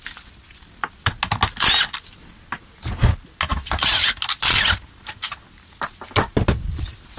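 Clicks, rattles and scrapes of a Stihl MS 391 chainsaw's plastic recoil starter cover being handled and worked loose from the saw body. There are a few louder scraping rattles about one and a half, four and four and a half seconds in.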